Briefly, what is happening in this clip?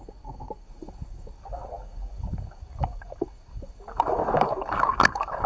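Muffled water sloshing, gurgling and splashing picked up by a camera held underwater.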